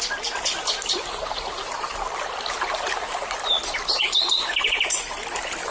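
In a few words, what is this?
bird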